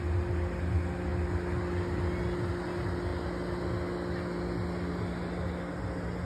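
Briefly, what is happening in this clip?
A steady, even motor hum with a low rumble underneath, unchanging in pitch.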